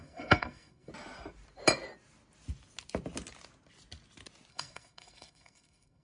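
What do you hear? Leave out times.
Ceramic cat food bowls knocking and clinking on a stone countertop, a series of sharp strikes.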